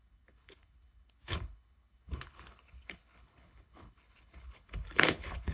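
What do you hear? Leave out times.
Hands working glossy slime, pressing and stretching it, with sticky crackling and popping.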